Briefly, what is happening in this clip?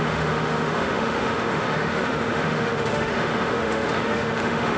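Kubota L2502 tractor's three-cylinder diesel engine running steadily while the front loader and grapple are worked.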